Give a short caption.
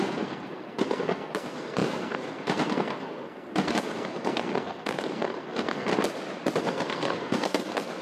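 Many fireworks going off at once: a continuous barrage of bangs and crackling, with sharper, louder reports scattered throughout.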